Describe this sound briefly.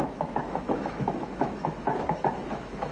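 A child's low plastic tricycle rolling fast along a hallway.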